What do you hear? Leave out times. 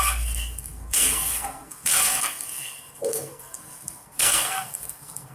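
Wire spider strainer clanking and scraping against a metal wok while stirring chicken pieces being parboiled in water. About seven sharp metallic knocks come at uneven intervals, each ringing briefly.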